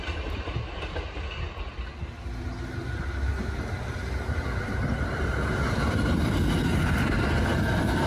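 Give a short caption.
JR 209 series electric commuter train running alongside at close range, wheels clicking over the rail joints.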